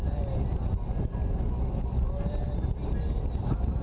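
Jeep Wrangler driving on a paved road, heard from a hood-mounted camera: a steady low rumble of engine, tyres and wind.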